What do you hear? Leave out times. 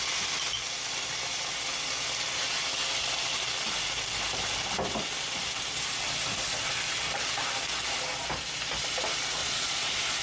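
A slotted spatula scraping and tapping a frying pan.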